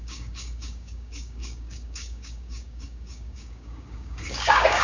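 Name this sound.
razor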